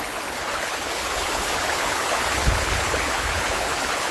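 Shallow woodland creek running and rippling: a steady, even rush of water.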